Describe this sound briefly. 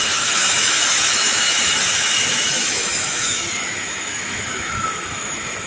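Steady high hiss with faint whining tones from running machinery.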